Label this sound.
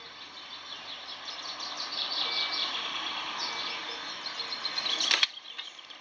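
birds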